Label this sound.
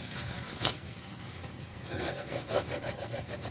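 rag wiping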